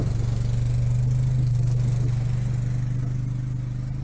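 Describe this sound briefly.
4x4 ATV towing a log trailer through snow: its engine runs steadily, growing louder as it approaches and passes close by.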